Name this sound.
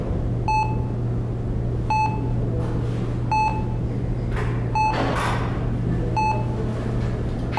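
patient monitor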